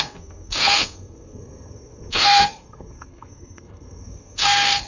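Harbor Freight paint spray gun firing four short bursts of paint and compressed air, each a brief hiss with a steady whistling tone in it, as the spray pattern is tested.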